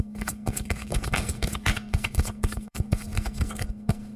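A deck of tarot cards being shuffled by hand: a quick, uneven run of sharp card snaps that stops near the end.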